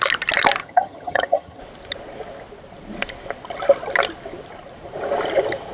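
Sea water splashing over an action camera's waterproof housing as it goes under the surface, with two sharp splashes about half a second in. After that come muffled underwater sloshing and small crackles of bubbles against the housing.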